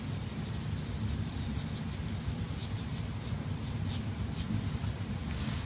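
Paintbrush stroking over watercolour paper, a quick run of short, faint strokes, over a steady low hum.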